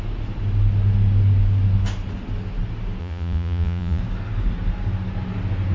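A steady low mechanical hum, like a vehicle or machine running, with one sharp click about two seconds in.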